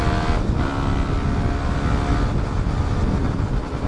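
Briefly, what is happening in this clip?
Yamaha WR155R's single-cylinder four-stroke engine running steadily at highway speed, with heavy wind rush.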